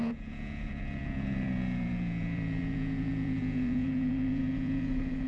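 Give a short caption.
Sport motorcycle engine heard from an onboard camera at racing speed. The revs climb and fall repeatedly through the laps, with sudden drops in pitch at gear changes, over a constant rush of wind noise.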